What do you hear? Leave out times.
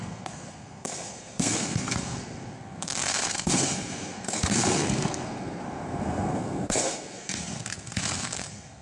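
Fireworks display: aerial shells launching and bursting in quick succession, a steady run of sharp bangs, some coming close together.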